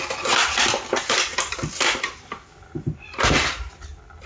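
Irregular crackling and clicking handling noises, with a louder rustle about three and a half seconds in.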